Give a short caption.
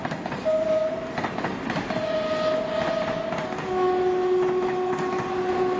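Diesel freight locomotive's horn sounding a series of short blasts.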